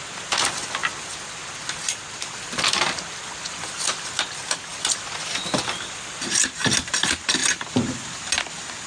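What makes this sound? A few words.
bamboo chopping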